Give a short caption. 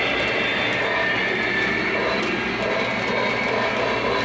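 Lionel O-gauge model train running on the track: a steady motor hum and wheel rumble, with a few light clicks.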